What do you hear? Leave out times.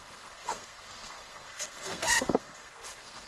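A cloth bag and gloves being handled: rustling with a few short scraping sounds.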